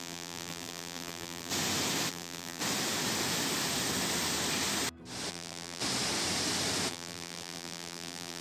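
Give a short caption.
Steady roar of Dunhinda Falls, the water plunging into its pool.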